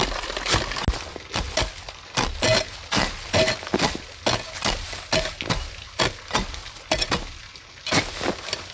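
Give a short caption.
Water pouring and trickling, with scattered sharp clicks.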